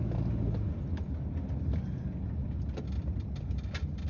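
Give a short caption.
Camper van's engine running at road speed, heard inside the cab.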